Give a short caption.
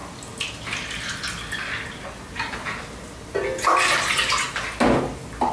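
Warm water poured from a stainless steel kettle into a small plastic measuring cup in a few short pours.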